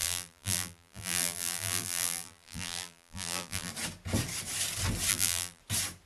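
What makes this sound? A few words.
wire brush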